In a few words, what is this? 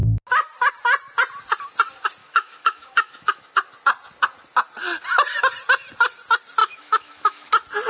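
laughter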